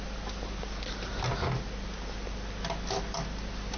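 A few small faint clicks and knocks as hands work on an opened Atari 800 computer: a pair about one and a half seconds in, a short cluster around three seconds, another near the end.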